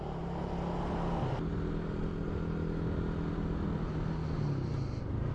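Motorcycle engine running steadily at cruising speed under wind and road noise. About a second and a half in the sound changes abruptly, and a steady, lower engine hum carries on.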